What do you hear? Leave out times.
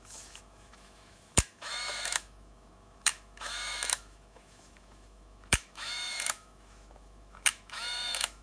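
Olympus Trip 500 compact 35mm film camera being worked by hand. First come scattered sharp clicks of its controls.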